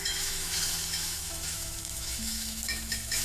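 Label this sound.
frying food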